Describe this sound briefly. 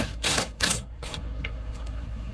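Socket ratchet clicking in short strokes as the bolts on the refrigerator's mounting feet are loosened.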